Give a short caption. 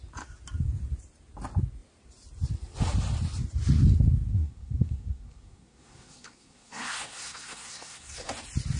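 A paper cloth wet with cleaner rubbing and wiping over a car's painted tailgate, in uneven strokes, while low rumbles come and go.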